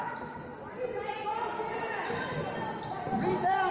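Basketball dribbled on a hardwood gym floor, with overlapping shouts from spectators and the bench echoing in a large gym hall; the shouting grows louder near the end.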